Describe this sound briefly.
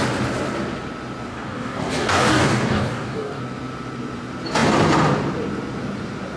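Freight elevator's sliding mesh gate and door being pulled shut.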